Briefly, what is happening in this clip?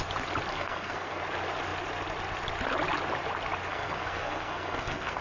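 Canoe paddles working through shallow swamp water.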